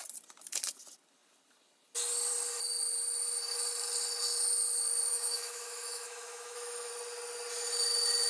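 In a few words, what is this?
band saw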